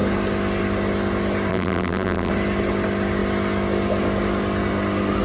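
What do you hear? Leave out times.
A steady mechanical hum made of several held tones over a low rumble, unchanging throughout, with a couple of faint clicks.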